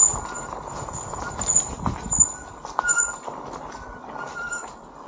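Mobility scooter jolting and rattling along a rough dirt woodland trail, with irregular knocks and clatters as it rolls over bumps and roots. High thin chirps come and go over the rumble.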